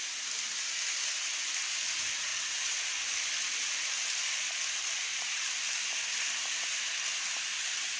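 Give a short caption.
TOMIX N-gauge model of a JR Shikoku 8000 series train running past on the track, a steady rolling hiss of wheels and motor. It swells as the train comes close, with a few faint light ticks, and fades as it moves away.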